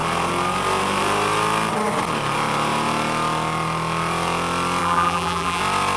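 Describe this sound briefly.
Folkrace car's engine heard from inside the cabin, pitch rising under acceleration and dropping as the driver lifts and changes gear, over and over.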